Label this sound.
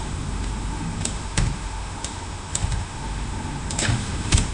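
computer keyboard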